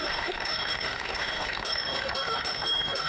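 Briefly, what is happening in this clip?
A small hand bell shaken quickly and continuously, its ringing steady and high-pitched.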